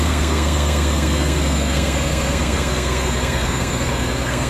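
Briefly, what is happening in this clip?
Heavy truck engine running steadily as the truck drives, heard from on board: a loud, even low drone.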